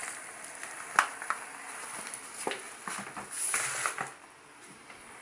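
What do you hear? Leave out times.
Coarse sea bath salt poured from a plastic bag into a steel pot of heating water, with scattered clicks and knocks.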